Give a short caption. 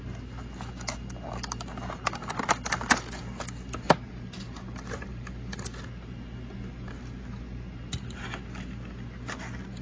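A diecast toy's clear plastic blister pack being pried off its card and handled.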